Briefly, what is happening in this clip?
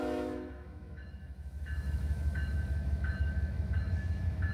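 BNSF diesel freight locomotive approaching with a low engine rumble.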